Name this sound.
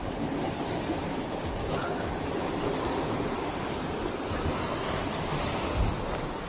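ocean waves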